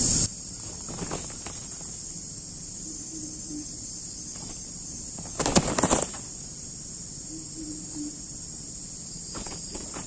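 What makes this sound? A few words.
insects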